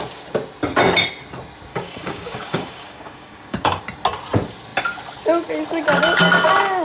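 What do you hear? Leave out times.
Dishes and utensils clinking and knocking on a counter.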